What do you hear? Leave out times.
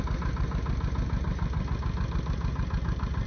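Two-wheel walking tractor's single-cylinder diesel engine running steadily with a fast, even chugging while it pulls cage wheels through a wet rice paddy.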